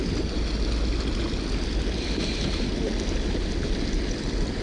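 Steady rush of water pouring through a spillway into an open washout in the ice.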